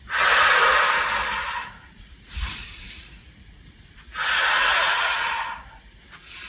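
A woman's forceful exhalations, two long breaths out about four seconds apart with shorter, quieter breaths between them. She breathes out on each push against a mini resistance band during lateral band walks.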